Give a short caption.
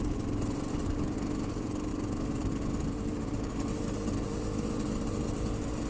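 Trail motorcycle engine running steadily as the bike climbs an icy dirt track, heard from a helmet camera with low rumble on the microphone.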